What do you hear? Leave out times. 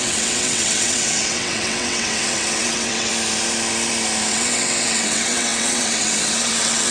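Super stock pulling tractor's engine, on a Massey Ferguson, held at high revs under full load as it drags the weight-transfer sled down the track. The pitch stays nearly steady with a slight waver, and the sound is loud throughout.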